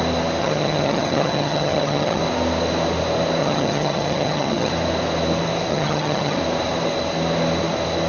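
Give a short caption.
Large rotating car-wash brushes spinning on their electric motors: a steady motor hum with the whirring rush of the bristles.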